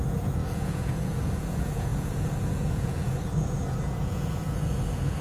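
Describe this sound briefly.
Hot air rework station blowing steadily, a fan hum with a hiss of air, while it reflows solder under a MOSFET chip set on pre-tinned pads.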